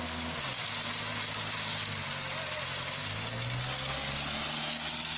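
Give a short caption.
Self-loading concrete mixer's diesel engine running steadily at raised revs while the drum discharges concrete down the chute, with a thin steady whine over the engine note.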